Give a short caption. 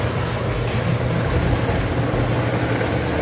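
Homemade centrifugal pump driven by a 400 W washing machine motor, running steadily with a low hum while water gushes from its outlet pipe and splashes into a bucket.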